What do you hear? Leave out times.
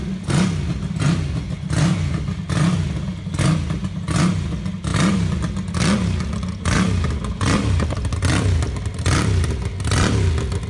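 Ducati Pantah TT2 racer's air-cooled 90-degree V-twin fires up and is warmed up. The throttle is blipped over and over.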